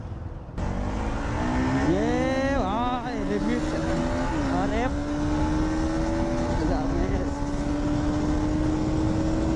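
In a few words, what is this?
motorcycle engine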